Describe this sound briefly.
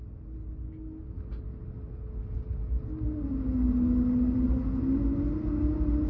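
Airbus A220-100's Pratt & Whitney geared turbofan engines heard from inside the cabin while taxiing: a low rumble with a distinct engine tone that dips.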